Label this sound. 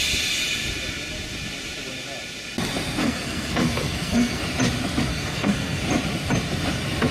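steam locomotive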